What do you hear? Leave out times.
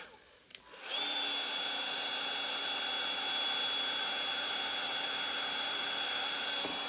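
Cordless heat gun running steadily, its fan giving a whir with a high whine, while shrinking heat-shrink sleeving over a soldered LED tape joint.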